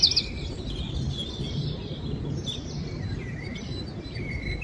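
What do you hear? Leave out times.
Birdsong.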